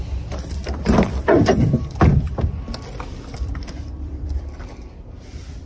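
Junked car's door swung open, its hinges giving three loud creaks in quick succession, followed by a few light clicks.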